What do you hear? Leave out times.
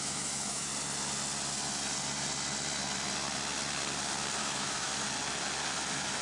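Air Tractor crop-spraying plane's engine and propeller running steadily on the ground.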